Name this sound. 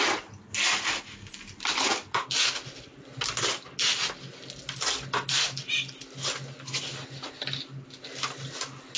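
pouring water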